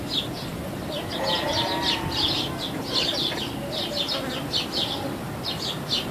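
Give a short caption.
Birds chirping in rapid high chirps that keep on without a break, with a few lower, arching calls now and then.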